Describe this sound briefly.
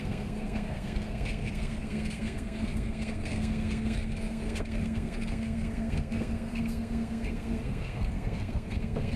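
Engine and road noise heard from inside a moving road vehicle: a steady engine drone over a loud rumble of tyres and wind.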